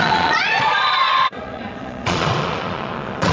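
Volleyball being struck during play in a sports hall, heard as sharp thuds, with players' voices calling out. The sound cuts off abruptly a little under one and a half seconds in and resumes at an edit.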